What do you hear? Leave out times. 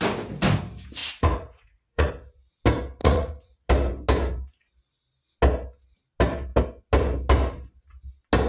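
Soft-faced mallet knocking the aluminium crankcase halves of a Norton Commando 850 engine together over the crankshaft.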